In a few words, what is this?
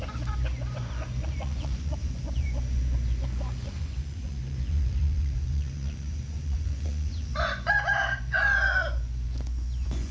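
rooster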